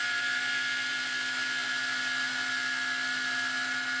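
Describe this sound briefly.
Eleksmill desktop CNC mill's spindle and bit cutting particle board.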